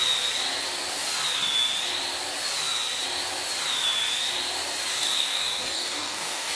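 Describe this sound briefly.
Corded angle grinder fitted with a sanding disc, grinding across old hardwood parquet blocks to strip the finish. A steady, loud motor run with a high whine that wavers up and down in pitch as the disc is worked against the wood.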